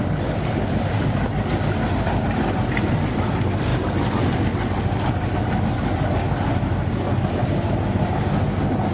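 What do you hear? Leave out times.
Steady wind buffeting the microphone over a low, continuous hum, with no distinct events.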